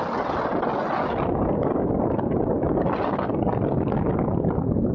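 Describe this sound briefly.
Wind blowing across the camera microphone: a steady rush that flickers with small gusts.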